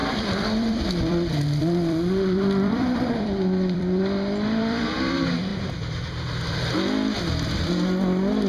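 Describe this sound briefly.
Rally car engines revving hard and dropping back again and again through gear changes on a gravel stage, with a steady hiss of gravel under the tyres.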